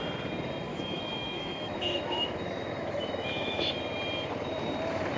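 Bajaj Pulsar 220F's single-cylinder engine and wind noise while riding through dense town traffic, with high-pitched beeping tones from other vehicles' horns that come and go several times.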